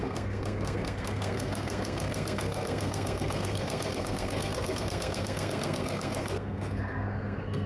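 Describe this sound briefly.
Black domestic sewing machine stitching in a rapid, even rhythm.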